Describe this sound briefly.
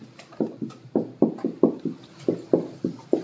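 Dry-erase marker writing on a whiteboard.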